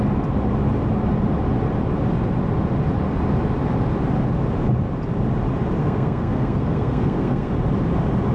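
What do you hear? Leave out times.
Steady road and tyre noise of a car driving at highway speed, an even rumble with no change in pace.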